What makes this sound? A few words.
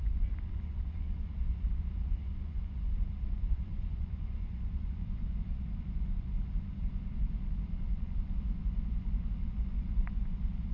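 truck engine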